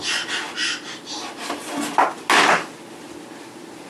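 Children's books falling from a wall shelf and landing with thuds on a hardwood floor, a few separate knocks with the loudest about two and a half seconds in.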